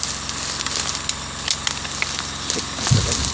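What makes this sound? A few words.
leaves and twigs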